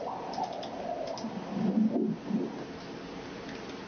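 Pulsed-wave Doppler audio from an ultrasound scanner sampling the main renal artery at its origin from the aorta: a whooshing signal that swells and fades with each heartbeat, the sound of arterial blood flow.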